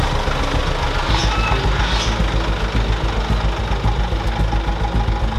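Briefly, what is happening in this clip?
Nissan Navara pickup's engine idling steadily, a low, evenly pulsing throb.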